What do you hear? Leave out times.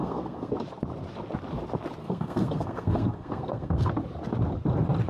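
Kayak moving across a lake: irregular water splashes and paddle sounds against the hull, with wind buffeting the microphone.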